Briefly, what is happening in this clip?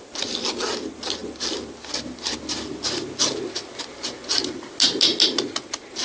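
A spoon scraping and tapping against a fine mesh sieve as cocoa powder is worked through it into a glass bowl: a run of quick, light scratches and ticks.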